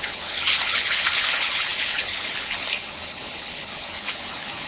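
Thick coconut milk gushing out of a plastic bag into a large wok of gulai spice paste, splashing for about three seconds before the pour tails off.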